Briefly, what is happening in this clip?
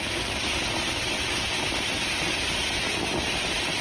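Ground fountain firework (a multicolour "volcano") burning with a steady hiss of spraying sparks.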